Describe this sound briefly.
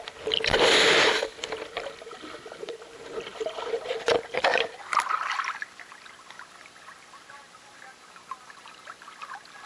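Creek water heard from an underwater camera: muffled sloshing and gurgling with many scattered clicks and knocks over a faint steady hum.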